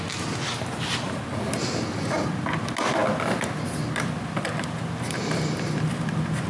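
Scattered light clicks and taps of a screwdriver and hands working a bolt on a motorcycle's inner fairing, the sharpest click about two and a half seconds in.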